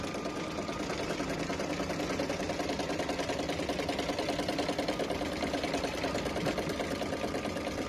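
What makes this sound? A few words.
embroidery machine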